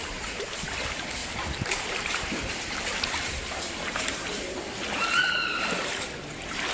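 Footsteps splashing through shallow high-tide floodwater on stone paving, with wind on the microphone. About five seconds in, a short high-pitched call rises briefly over the splashing.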